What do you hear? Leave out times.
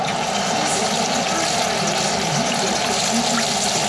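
Water running from a kitchen tap and splashing into a cup.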